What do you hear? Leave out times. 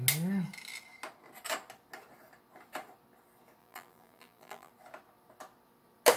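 Small metal clicks and taps as the dividing head on a milling machine is indexed and handled.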